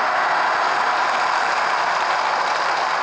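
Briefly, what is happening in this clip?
Steady rushing roar from the Mirage volcano attraction's gas flames and cascading water.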